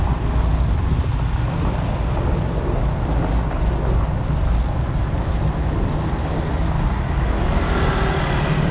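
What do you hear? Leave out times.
City road traffic heard from a moving vehicle: a steady rumble of engines and tyres.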